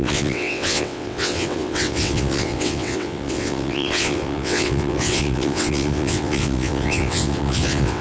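Footsteps on a paved sidewalk, a run of light taps about two a second, over a steady low hum of street traffic.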